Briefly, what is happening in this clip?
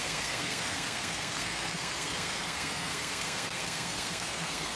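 Steady rain falling: an even, soft hiss that does not change.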